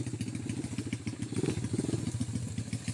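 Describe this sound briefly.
Small ATV (quad bike) engine running steadily as the quad climbs a dirt trail, growing louder as it approaches.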